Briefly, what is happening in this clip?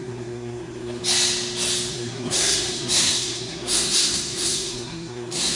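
Karate gi snapping with each fast punch and strike of a Shotokan kata.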